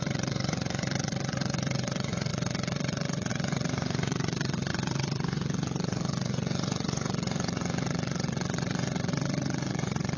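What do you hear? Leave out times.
An engine running steadily at idle.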